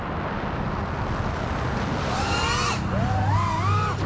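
FPV drone's electric motors and propellers in flight: a rushing hiss, then from about two seconds in a whine that rises and falls in pitch again and again as the throttle is worked.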